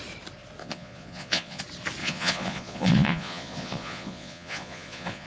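Light rustling and scattered clicks of handling noise, with one louder bump about three seconds in.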